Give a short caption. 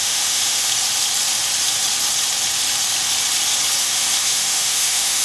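Thin-sliced pork belly with leek and kimchi sizzling steadily as it fries in a nonstick pan.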